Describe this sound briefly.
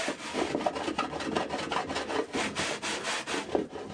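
Quick, even back-and-forth strokes of a small hand tool over a spruce cello top, a steady dry rubbing.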